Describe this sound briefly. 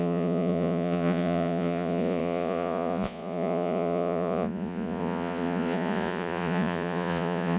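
Renault Clio Williams' 2.0-litre four-cylinder engine at racing revs under hard acceleration, its note rising and falling with throttle and gear changes.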